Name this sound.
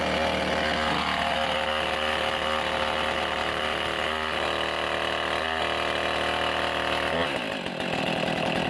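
chainsaw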